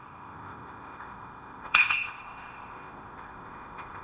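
A metal baseball bat strikes a ball once, about two seconds in: a sharp ping with a short metallic ring after it.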